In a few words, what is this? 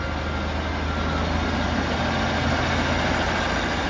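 train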